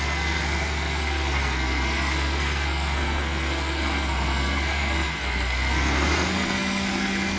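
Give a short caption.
John Deere 4520's six-cylinder diesel engine running, first at a steady low speed.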